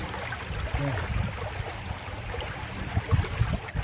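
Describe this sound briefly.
Fast, muddy stream swollen after days of rain, rushing steadily over rocks, with irregular low rumbles under the wash of the water.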